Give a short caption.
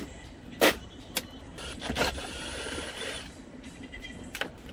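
Hand tools working on the underside of a Tesla Model S rear door: several sharp metallic knocks and clicks.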